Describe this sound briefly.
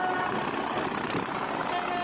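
Horns of big river passenger launches sounding in several long held multi-note blasts over a steady rush of bow-wave water and engine noise.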